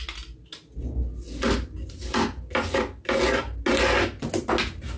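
Utility knife cutting a strip of 5 mm EVA foam along a wooden straightedge: a run of about seven drawn cuts, starting about one and a half seconds in.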